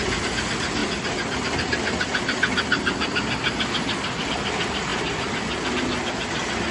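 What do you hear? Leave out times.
Three-rail O gauge toy trains running around a layout: a steady rumble of motors and wheels on the track.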